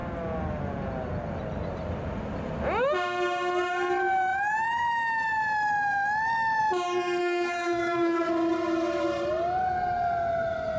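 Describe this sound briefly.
Fire engine siren wailing up and down.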